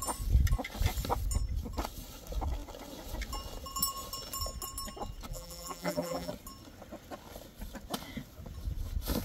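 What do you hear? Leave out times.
Goats bleating now and then in a farmyard, mixed with low human voices.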